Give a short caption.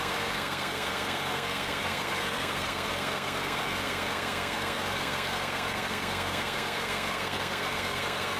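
2010 Toyota Camry's 3.5-litre V6 engine idling steadily, heard from the open engine bay. It is a sound the owner takes as normal for an engine with close to 90,000 miles.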